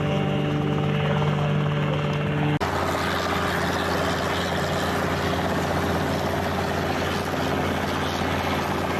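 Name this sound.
helicopter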